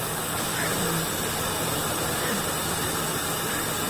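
Hot air rework gun blowing a steady hiss of hot air onto a surface-mount chip, heating it until its solder melts.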